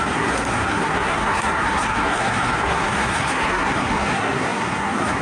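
Steady background rumble and hiss with a faint high hum, without change in level, and a few light clicks.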